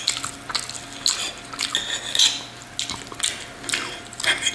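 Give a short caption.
Metal fork and knife scraping and clinking against a ceramic plate as roast chicken is cut and picked off the bone, in irregular scattered bursts.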